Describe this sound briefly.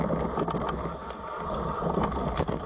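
Wind rushing over the helmet or chest camera's microphone while a downhill mountain bike rides a rough dirt trail, its knobby tyres rolling and its frame and chain rattling and knocking over bumps throughout.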